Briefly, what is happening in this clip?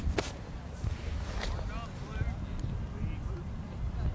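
Wind rumbling on the microphone.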